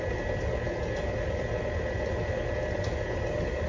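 KitchenAid stand mixer running steadily at an even speed as its flat beater turns through pound cake batter, with a thin steady whine over the motor hum.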